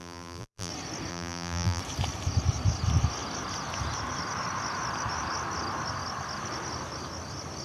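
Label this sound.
insects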